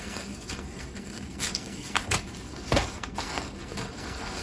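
Scissors snipping crepe paper and the paper rustling and crinkling as it is handled: a handful of short, crisp snips and rustles, the loudest about three seconds in.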